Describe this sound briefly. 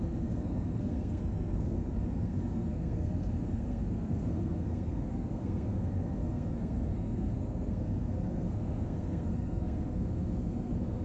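Steady cabin noise of an Airbus A320-family airliner in flight, heard from a window seat over the wing: the even rush of turbofan engines and airflow, heaviest in the low end, with faint steady tones riding on top.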